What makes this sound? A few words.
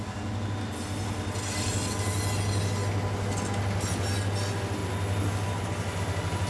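freight train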